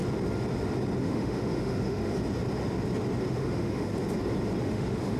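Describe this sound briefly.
Steady, loud jet airliner cabin noise from a window seat beside the engine of an Airbus A220-300, its Pratt & Whitney PW1500G geared turbofans running at cruise-type power in flight. It is mostly a deep, even rumble with a faint steady whine above it.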